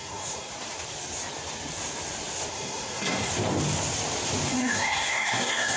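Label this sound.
rooster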